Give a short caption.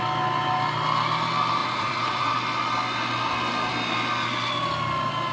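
Electric meat grinder running steadily, its motor whining as fried pork chicharrón with tomato, onion and chile is pushed through it with a plunger and ground.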